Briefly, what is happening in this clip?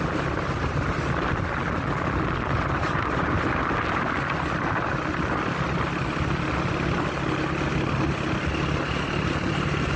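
Engine of a moving vehicle running steadily, with wind rushing over the microphone.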